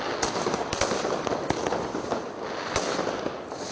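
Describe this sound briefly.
Many fireworks going off in a dense stream of bangs and crackles.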